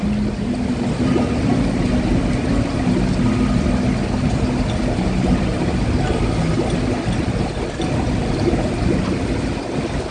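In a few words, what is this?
background rumble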